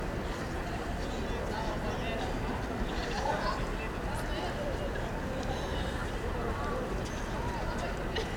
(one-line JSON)
{"title": "book fair 2016, Vilnius, Lithuania", "date": "2016-02-26 13:10:00", "latitude": "54.68", "longitude": "25.22", "altitude": "92", "timezone": "Europe/Vilnius"}